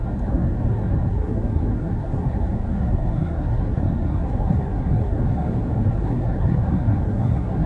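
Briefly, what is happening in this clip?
Steady road and engine noise of a moving car heard from inside it, a low, even rumble that does not change.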